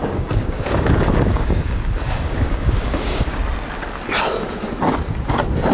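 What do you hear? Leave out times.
Specialized Turbo Levo electric mountain bike ridden hard down a trail: tyres rolling over rough ground with a constant rattle and many sharp knocks from the bike, and wind buffeting the microphone in low gusts.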